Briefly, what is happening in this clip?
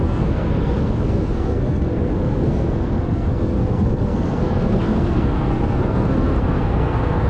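Motorcycle running at road speed: a steady engine drone under rushing wind and road noise.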